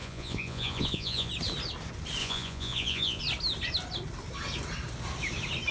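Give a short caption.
A flock of young chickens peeping steadily, with many short, high chirps that fall in pitch and overlap one another. Now and then there is a flutter of wings.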